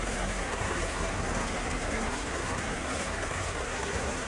Soundscapes > Nature
ORTF Stereo with 2 x Lewitt LCT540S and Zoom F3 First Autumn Rain in the western algarve on a terrace with corrugated sheet roof, wood ground surrounded by plants and trees in an rural area